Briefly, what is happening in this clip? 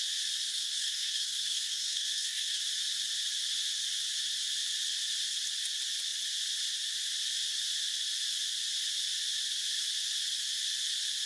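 A chorus of insects droning steadily at a high pitch, unbroken and unchanging.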